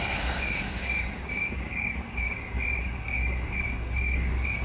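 Cricket chirping: one high chirp repeated steadily about two and a half times a second, over a low hum.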